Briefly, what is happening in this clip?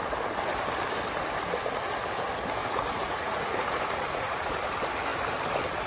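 A dense shoal of farmed fish splashing and churning at the pond surface in a feeding frenzy on feed thrown into the water: a steady rushing splash flecked with small plops.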